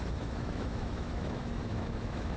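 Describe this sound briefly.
Wind rushing over the microphone with a first-generation Yamaha R3's parallel-twin engine running beneath it at road speed.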